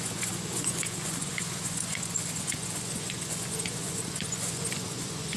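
Light, irregular clinks of a gaited horse's bridle and saddle tack jingling, over a steady low hum.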